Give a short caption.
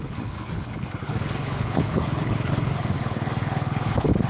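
Motorcycle engine running steadily while riding.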